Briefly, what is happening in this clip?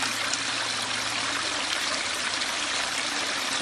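Pondless backyard waterfall: water spilling over stone ledges and splashing onto river-rock gravel, a steady trickling rush.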